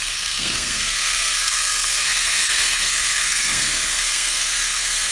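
Bone-in venison neck roast searing in smoking-hot canola oil in a cast iron skillet: a steady sizzle that gets a little louder about a second in.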